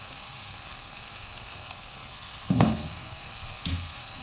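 Chicken and mushrooms sizzling in a frying pan as the last of the cooking water boils off. A dull knock comes nearly three seconds in, and a lighter one about a second later.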